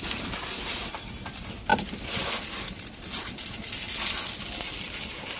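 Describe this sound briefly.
Wood fire crackling and hissing under an iron frying pan, with scattered small clicks and pops.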